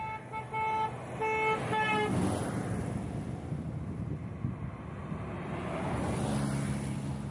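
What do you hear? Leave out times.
Classic cars in a convoy driving past one after another, each engine swelling and fading away.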